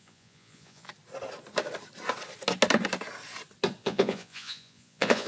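Plastic engine cover of a BMW N62 V8 being lifted off and handled, with irregular clattering and knocking of hard plastic against the engine bay, in several clusters from about a second in.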